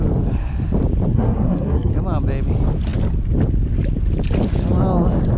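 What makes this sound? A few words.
wind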